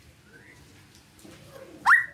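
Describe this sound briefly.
White-rumped shama (murai batu) giving its 'besetan' calls: several bursts of rapid, harsh, repeated notes, with single sharp calls and a few short high whistled notes between the bursts. These are the scolding phrases that keepers play to provoke other shamas into singing.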